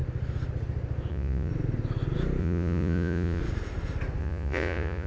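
Motorcycle engine running at low speed, a steady low pulsing that swells for a second or so around the middle. A short hiss comes about four and a half seconds in.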